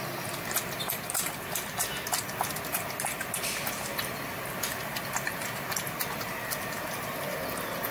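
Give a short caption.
Cat eating dry kibble from a plastic bowl.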